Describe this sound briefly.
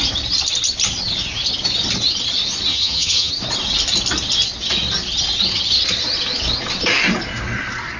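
A cage of finches, Gouldian finches among them, chirping and twittering without pause in short high notes, with wing flutters and scattered clicks.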